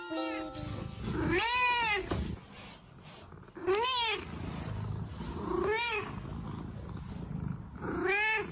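Domestic cat meowing four times, each meow rising and then falling in pitch, about two seconds apart.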